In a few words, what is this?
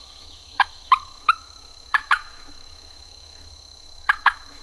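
turkey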